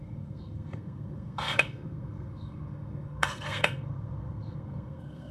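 Metal spoon scraping and clinking against a metal pan twice, about one and a half seconds in and again a second and a half later, the second time as two quick strokes. A low steady hum runs underneath.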